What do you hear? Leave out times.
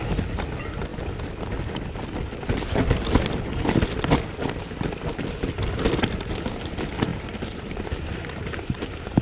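Mountain bike rolling downhill on rocky forest singletrack: continuous tyre noise over dirt and stones.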